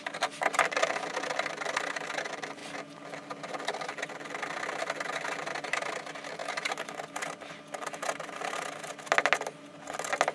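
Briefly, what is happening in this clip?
Hot tip of a plastic welder scraping and rattling over wire mesh as it presses the mesh into a polyethylene water tank: a continuous scratchy, clicking rasp in irregular spells, with brief pauses. A faint steady hum runs beneath.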